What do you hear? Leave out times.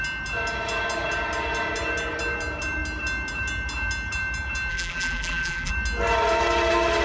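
A grade-crossing bell rings steadily.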